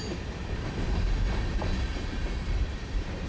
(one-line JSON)
{"title": "S Alabama St, Indianapolis, IN, USA - Eastbound CSX Freight Train in downtown Indianapolis", "date": "2019-04-22 21:29:00", "description": "A CXS Freight Train Eastbound out of downtown Indianapolis. No horn because that section of track going through downtown is elevated. The trains have to slow to a crawl coming through downtown. Record on April 22, 2019 at 9:29 pm. Recorded with Sony ICD-SX712 using the recorder’s onboard mics.", "latitude": "39.76", "longitude": "-86.15", "altitude": "221", "timezone": "America/Indiana/Indianapolis"}